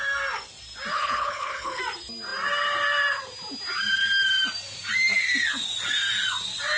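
A performer's voice wailing in a row of drawn-out cries, each about a second long with short breaks between them, about seven or eight in all.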